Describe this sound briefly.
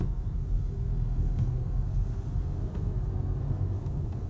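Steady low rumble of engine and road noise heard inside a car's cabin while driving, with a few faint clicks.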